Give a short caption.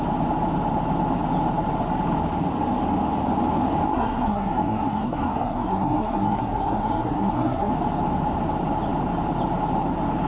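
Car driving: steady engine and road noise with no sharp changes.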